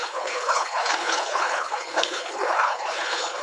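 A spoon stirring a pot of beans in palm oil, with wet sloshing and squelching in repeated strokes about twice a second.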